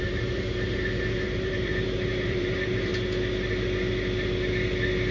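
Crane truck's diesel engine running steadily while it drives the hydraulic boom that lowers a concrete septic tank on its cables. A steady whine sits over the low engine drone.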